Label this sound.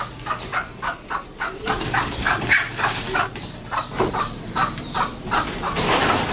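chicken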